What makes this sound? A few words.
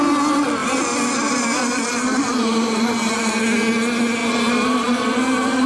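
RC boat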